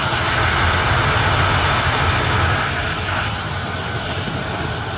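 SM42 diesel shunting locomotive running as it moves along the track during shunting, a steady low engine rumble that grows a little quieter about halfway through.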